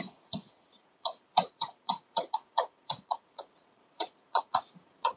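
Stylus tip clicking and tapping against the glass of an interactive display board while equations are written: a quick, irregular run of sharp clicks, about three or four a second.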